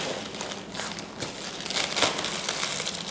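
Polythene wrapping crinkling as it is pulled off a framed wall print, in irregular rustles and crackles.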